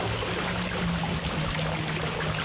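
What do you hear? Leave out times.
Kayak paddling: the paddle dips and drips with small splashes, and water washes along the hull in a steady rush.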